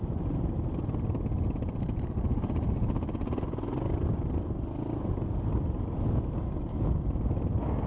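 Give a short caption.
Vintage dirt bike's engine running under way along a bumpy dirt track, its pitch rising and falling with the throttle, with scattered knocks from the rough ground and steady rumble from the ride over the on-board microphone.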